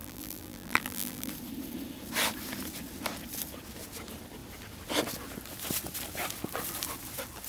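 A dog snuffling and digging at a mouse hole in dry grass: rustling and scraping, with a few short, loud rushes of breath as it sniffs into the hole.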